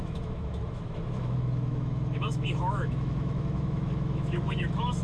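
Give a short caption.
Semi truck's diesel engine droning steadily, heard from inside the cab while driving. The drone dips briefly and steps in pitch a few times, as at gear changes.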